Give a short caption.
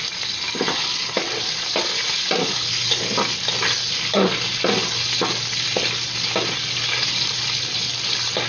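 Meat sizzling in oil in a large aluminium wok.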